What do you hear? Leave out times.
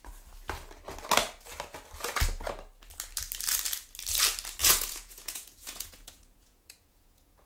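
A box of basketball card packs being opened by hand and a pack's wrapper torn open and crinkled.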